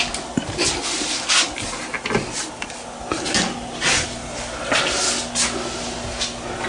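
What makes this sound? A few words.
footsteps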